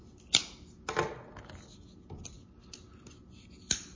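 Open folding knives being handled and lifted off a table: a sharp click about half a second in, a duller knock about a second in, a couple of faint ticks, and another sharp click near the end.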